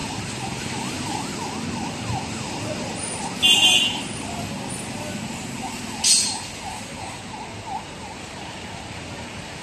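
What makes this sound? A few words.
traffic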